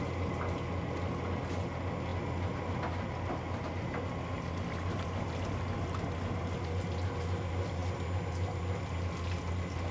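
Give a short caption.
Rice-cake extruding machine running with a steady, fast-pulsing low hum, over running water.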